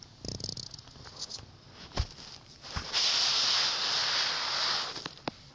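A kitten hisses for about two seconds in the middle, with a few sharp taps before and after it.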